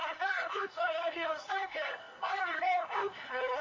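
A man's voice talking rapidly and continuously, the track announcer calling the harness race down the stretch.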